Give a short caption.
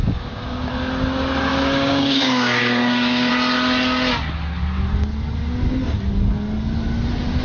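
Mercedes-AMG GLE43 Coupe's twin-turbo V6, loud through an Armytrix catless valved exhaust, accelerating hard through the gears. Its note rises in several long pulls, each cut off by an upshift that drops the pitch, with steadier part-throttle stretches between them.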